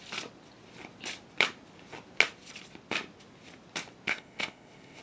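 Tarot cards being shuffled by hand: a series of short, sharp snaps and slaps of card on card at an irregular pace.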